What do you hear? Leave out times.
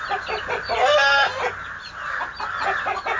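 Chickens clucking and squawking in a dense, continuous run of short calls, the agitated noise of a hen squaring off against a crow.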